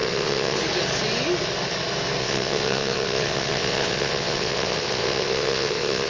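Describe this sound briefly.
NutriBullet blender motor running steadily with an even hum as it blends frozen bananas and cream.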